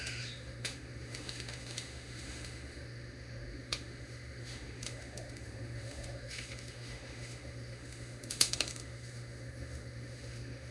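Soft squishing of thick cream squeezed from a plastic bag onto mashed potato, over a steady low hum, with one sharp click about three quarters of the way through.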